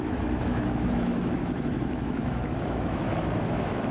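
Bell AH-1 Cobra attack helicopter flying a display pass overhead: a loud, steady rotor beat over the turbine's tone, which dips slightly in pitch in the first second or so.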